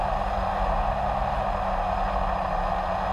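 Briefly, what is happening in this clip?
Blade 350 QX3 quadcopter's electric motors and propellers whirring steadily in flight, heard close up from the drone's own onboard camera.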